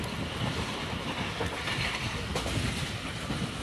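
Passenger train coach running along the track, heard from inside by the window: a steady rumble and clatter of the wheels on the rails, with a few sharp clicks.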